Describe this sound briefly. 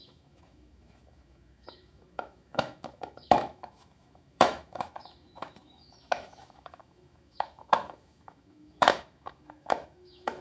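Scattered sharp clicks and taps from a hard glasses case being handled in the hands.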